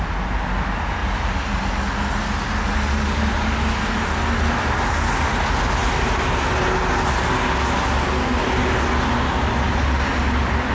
Vilnius, Lithuania, Rasos cemetery
Vilnius city soundscape from the grave of greatest lithuanian composer M. K Ciurlionis
Vilniaus apskritis, Lietuva